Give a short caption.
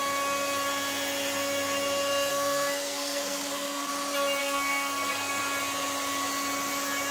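Electric router on a flattening sled running at a steady high whine, its bit cutting across a round of wood and epoxy resin.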